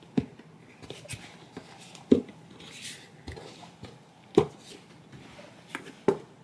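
Irregular plastic clicks and knocks, about eight or nine of them, as a 3-in-1 plastic cutting board, dish pan and collapsible bowl is handled and its collapsible parts are pushed into place, with a brief rustle about two and a half seconds in.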